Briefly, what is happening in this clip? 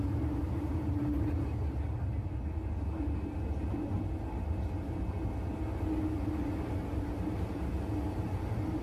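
MTR M-Train (Phase 2A) heard from inside the carriage while running: a steady rumble of wheels and running gear under a steady traction-motor hum.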